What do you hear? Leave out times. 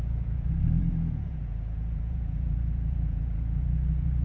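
Motor vehicle engine running while driving, a steady deep rumble.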